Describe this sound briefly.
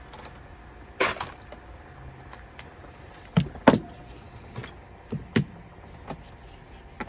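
Sharp clicks from the stripped frame and parts of a Krytac Maxim 9 gas-blowback airsoft pistol being worked by hand.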